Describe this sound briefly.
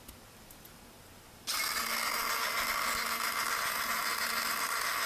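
Small electric motor spinning a pancake disc on a homemade turntable rig, running steadily with a whirring rattle.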